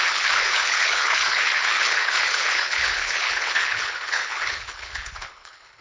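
Audience applauding, a steady dense clapping that fades out near the end.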